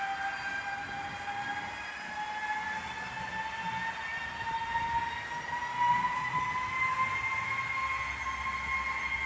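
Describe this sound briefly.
Onboard sound system of a customized Mehano TGV Duplex model train playing an electric traction-motor whine that rises slowly and steadily in pitch.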